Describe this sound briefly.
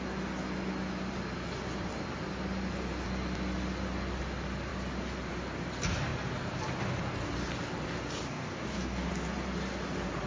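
City street ambience: a steady low rumble of traffic with a constant hum, and faint voices.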